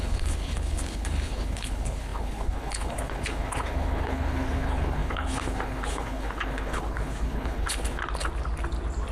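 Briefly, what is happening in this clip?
Close-miked chewing and biting of a grilled sausage, with scattered short wet mouth clicks, over a steady low hum.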